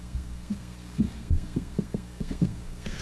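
Steady low electrical hum through the lectern microphone and sound system, with a series of soft, irregular low thumps.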